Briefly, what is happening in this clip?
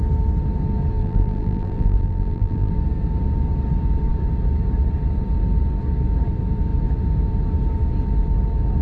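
Airbus A320-232 cabin noise while taxiing on a single IAE V2500 engine.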